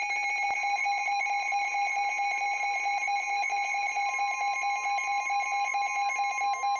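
Midland NOAA weather alert radios sounding their alarms for a severe thunderstorm warning: a loud, shrill, rapidly pulsing alert beep. A second steady tone, slightly higher, joins in about half a second in, and the pulsing beep starts to break up near the end.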